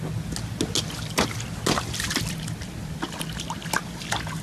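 A toddler's rubber rain boots stepping and splashing through a shallow puddle on pavement: a run of irregular small slaps and splashes, the sharpest about a second in, around two seconds in and near the end.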